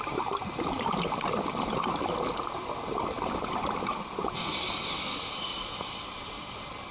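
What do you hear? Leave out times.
Underwater sound picked up by a camera in its housing on a coral reef: a steady crackle and bubbling water noise.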